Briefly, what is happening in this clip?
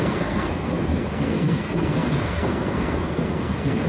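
Deutsche Bahn ICE high-speed train pulling into the platform, its cars running past close by with a steady rolling noise from the wheels and running gear.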